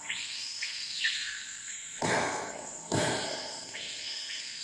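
Back of a machete struck against the buttress root of a mora tree, twice about a second apart, each blow a sharp knock with a ringing echo: a signal that lets team members know where someone is in the forest. A steady high insect drone and two long swelling calls sound behind it.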